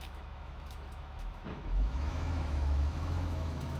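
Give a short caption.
Heavy vehicle's engine idling with a low rumble.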